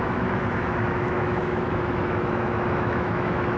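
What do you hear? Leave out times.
Steady outdoor drone heard from a rooftop.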